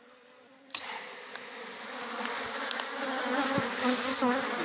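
A sharp knock about a second in, then the steady buzz of honeybees swelling louder as a mass of bees is shaken off a brood frame onto the ground.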